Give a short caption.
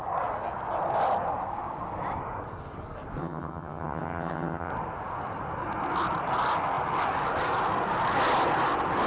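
F-16 fighter jet passing low and climbing away.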